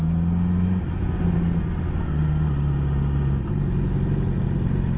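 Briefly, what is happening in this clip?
2020 Yamaha YZF-R6's inline-four engine running at steady cruising revs while ridden.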